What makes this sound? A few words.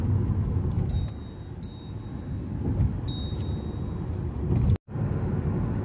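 car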